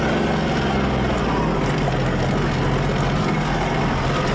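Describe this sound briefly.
Tractor engine running steadily under way, heard from the driver's seat.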